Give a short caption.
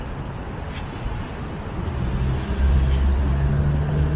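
Downtown street traffic: cars and heavier vehicles passing.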